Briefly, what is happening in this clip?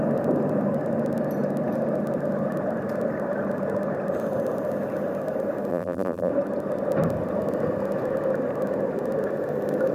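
Muffled, steady underwater rumble and hiss in a swimming pool.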